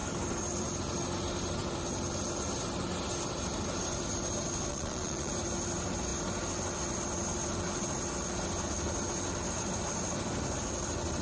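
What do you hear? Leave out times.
Light single-engine turbine helicopter running while parked on the ground, rotor turning. A steady high turbine whine sits over the even rush of the rotor and engine, at an unchanging level.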